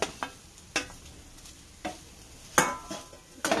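Utensils scraping and knocking in a non-stick frying pan as sliced banana is pushed from a steel bowl and stirred into grated coconut with a wooden spatula: a handful of separate scrapes and taps, the loudest about three seconds in with a brief metallic ring.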